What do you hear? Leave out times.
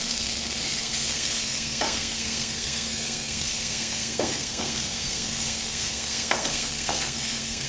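Paneer and mashed corn mixture sizzling gently in a frying pan as a wooden spatula stirs it, with about five short scrapes of the spatula against the pan.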